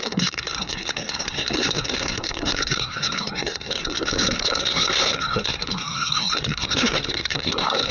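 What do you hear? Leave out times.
A few faint clicks.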